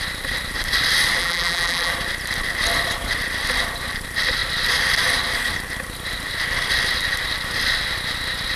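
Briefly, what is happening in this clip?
Wind rushing over the microphone of a camera on a moving bicycle, with road noise from the tyres on asphalt.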